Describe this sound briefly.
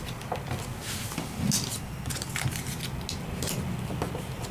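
Hands pressing sticky notes down onto a paper stencil and card on a cardboard-covered craft table.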